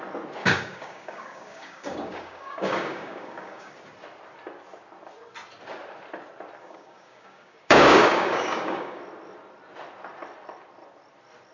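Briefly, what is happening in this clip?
Diwali firecrackers going off.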